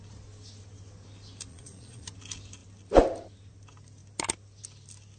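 Light metallic clicks and knocks from the timing chain and camshaft sprocket of a Yamaha LC135 engine being handled into place on the cam, with one louder knock about three seconds in.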